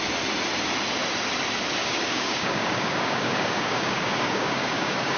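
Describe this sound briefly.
Waterfalls and cascading stream water rushing steadily.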